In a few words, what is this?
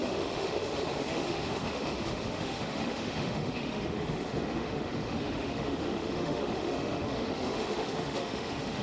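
steam train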